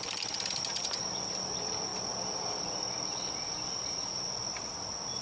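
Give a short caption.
Outdoor insect chorus: a steady, high-pitched trill throughout.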